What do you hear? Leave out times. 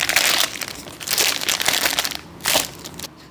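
Hands-on bicycle assembly: metal parts and tools being handled.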